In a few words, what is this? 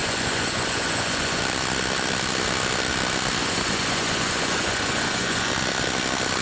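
impact wrench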